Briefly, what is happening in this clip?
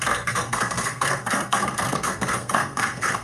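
Audience applauding.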